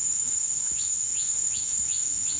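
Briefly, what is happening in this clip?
Forest insect chorus: a steady high-pitched drone.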